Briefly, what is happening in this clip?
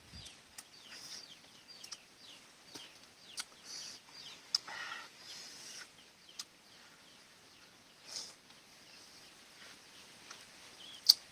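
Chopsticks clicking against a ceramic bowl during a meal, in short scattered ticks, with chickens clucking and small birds chirping in the background.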